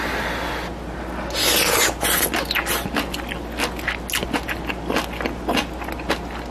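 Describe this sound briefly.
Close-miked sticky clicks and crackles of saucy braised monkfish and bean sprouts (agujjim) being worked and lifted with metal chopsticks.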